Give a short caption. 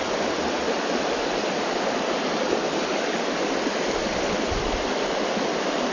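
Shallow, rocky creek running over stones: a steady, even rush of water.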